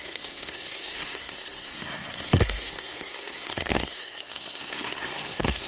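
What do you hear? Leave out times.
Stick welding arc crackling and buzzing steadily as a rod electrode lays a bead on steel, fed by a Bestarc MIG145 inverter welder in stick mode on a 50 m extension cable.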